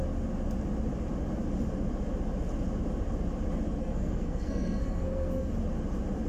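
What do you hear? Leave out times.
Solaris Urbino 12 city bus heard from inside the cabin: a steady engine rumble while the bus stands still.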